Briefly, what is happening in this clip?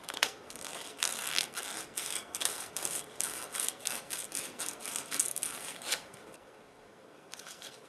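Sandpaper being rubbed by hand over a small 3D-printed plastic ring: quick back-and-forth scraping strokes in runs.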